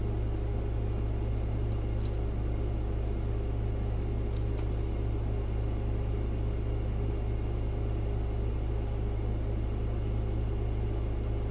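Steady low electrical hum with a fan-like hiss from the running equipment in the room, broken by a few faint, short clicks as speaker wire and a hand tool are handled.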